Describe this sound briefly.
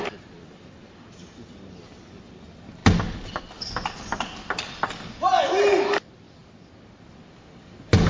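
Table tennis ball clicking off bats and table in short rallies.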